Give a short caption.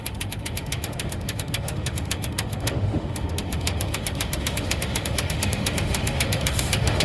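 An engine idling steadily, with a low rumble and a rapid, even ticking.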